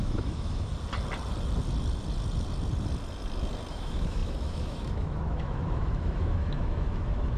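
Wind buffeting a body-worn camera's microphone while cycling, a steady fluctuating rumble, with a couple of faint ticks about a second in.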